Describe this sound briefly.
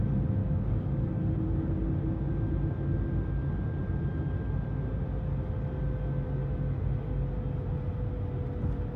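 Cabin noise of an Airbus A220-100 on the ground, its Pratt & Whitney PW1500G geared turbofans running at low taxi thrust: a steady rumble with a steady engine whine.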